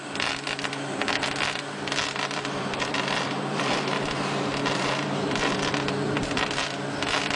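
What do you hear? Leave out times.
POSSIBLE PBLE-1290 CO2 laser engraving machine engraving glass: rapid, irregular clicking and crackling over a steady low hum.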